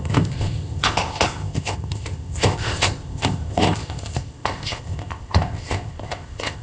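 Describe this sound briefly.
Small screwdriver taking out a laptop's bottom-case screws: faint, irregular light clicks and taps as the bit seats in each screw and turns it out, with an occasional louder tick.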